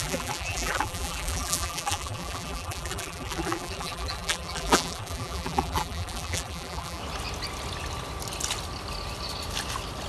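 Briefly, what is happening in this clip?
Metal ladle scooping food out of a plastic bucket and knocking against the plastic bowls.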